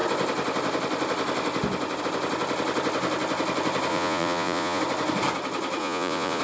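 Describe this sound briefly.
Hotpoint Aquarius 6kg washing machine with a load of drinks cans and bricks in its turning drum, giving a loud, rapid, continuous clattering and banging.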